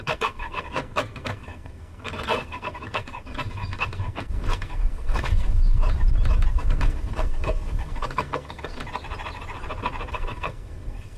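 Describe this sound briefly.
Wide chisel pushed by hand, paring hardwood in a cut notch: a quick run of short scraping cuts.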